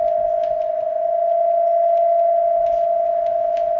Havenkant, Leuven, Belgien - Leuven - Maaklerplek - sound installation
Near the street side of the Havenkant - the sound of a sound installation by Amber Meulenijzer entitled "Saab Sculpzure VI" - part of the sound art festival Hear/ Here in Leuven (B).The sound of an old Saab car with several speakers on top of the roof.
international sound scapes & art sounds collecion
Vlaanderen, België / Belgique / Belgien, 23 April 2022